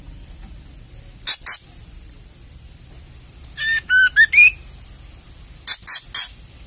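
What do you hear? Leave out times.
Female white-rumped shama giving harsh, scratchy ketrekan chatter calls in short clusters.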